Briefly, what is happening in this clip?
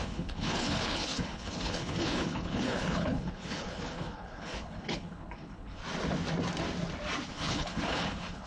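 Irregular rustling and scraping of a caver's oversuit against rock and soil as he squeezes down into a narrow cave entrance.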